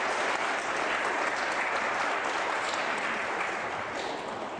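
Audience applauding, the clapping slowly dying away over the last couple of seconds.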